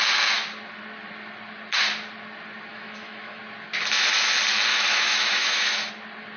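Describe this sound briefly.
MIG welder arc crackling in three bursts while roll-cage mounting pads are welded in.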